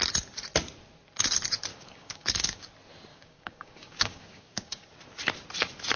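Poker chips clicking together at the table in irregular clusters of sharp clacks, as chips are stacked and handled after a raise and a call.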